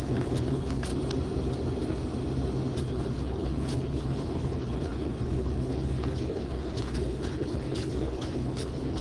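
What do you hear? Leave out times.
Bombardier Q400's Pratt & Whitney PW150A turboprop and six-bladed propeller running steadily while the aircraft taxis, heard inside the cabin as a steady low drone.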